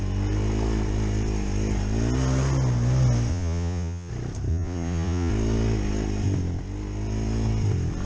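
Honda Recon ATV's single-cylinder four-stroke engine running under way, revving up and easing off repeatedly as the throttle is worked.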